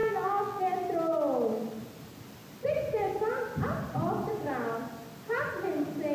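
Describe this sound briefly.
A high voice speaking, distant and indistinct, in three drawn-out phrases with short pauses between.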